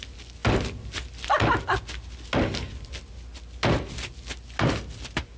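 Ice cubes bundled in a dish rag being whacked against a wooden butcher block to crush them: a series of heavy thuds, about one a second.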